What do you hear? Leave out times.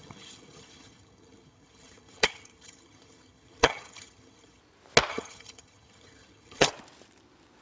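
Small hatchet splitting a log on a wooden chopping block: about a dozen sharp chops and knocks at uneven intervals, with the blade lodged in the log as it is struck down onto the block.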